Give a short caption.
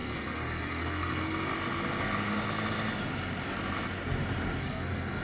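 Motorcycle riding in traffic.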